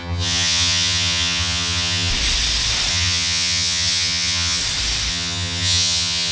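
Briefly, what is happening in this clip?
Steam locomotive letting off steam as it moves off the turntable.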